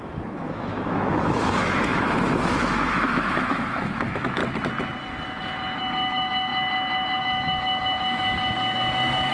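Level-crossing warning bells start ringing about five and a half seconds in, a steady high ringing, as the crossing is activated for an approaching train. Before that, the sound of passing road traffic.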